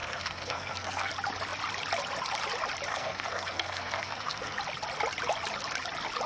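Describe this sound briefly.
Shallow stream running and trickling, with small splashes from a catfish moving through the water.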